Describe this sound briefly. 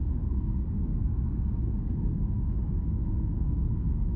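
Steady low rumble of an airliner cabin, engine and airflow noise, with a faint steady whine above it.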